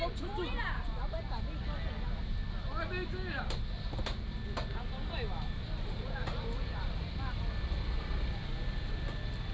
Magong City, Penghu County - Walking in the fish market
Walking in the fish market
22 October 2014, ~06:00